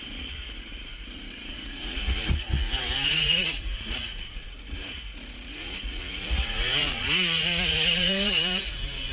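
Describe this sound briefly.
A KTM 125 SX two-stroke motocross engine revving hard, its pitch rising and dropping again and again as the rider works the throttle and gears.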